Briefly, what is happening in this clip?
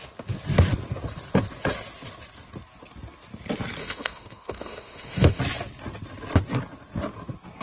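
Kitchen knife chopping vegetables on a plastic cutting board: irregular knocks and light clatter, with a few sharp strikes of the blade on the board.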